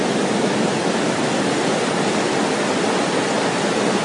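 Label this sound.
noise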